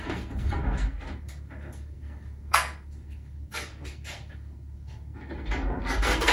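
Workshop light switch clicking off with one sharp snap about three seconds in, amid rustling and small knocks at a door. Near the end comes the louder rattle and knock of the door being pulled shut, all over a low steady hum.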